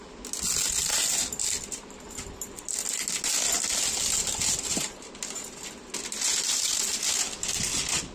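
Clear plastic wrapping crinkling and rustling in three bouts as a new cricket bat is pulled out of it.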